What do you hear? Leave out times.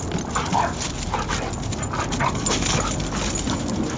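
Two large dogs, a Siberian husky/German shepherd mix and a shar-pei/chow/saluki mix, play-fighting.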